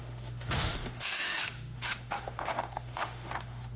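A cordless power driver runs in one burst of about a second, starting about a second in. A few short clicks and knocks of metal parts being handled follow.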